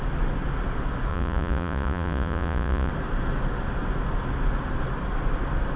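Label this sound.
car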